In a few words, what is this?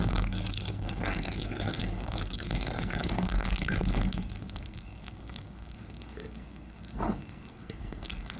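whisk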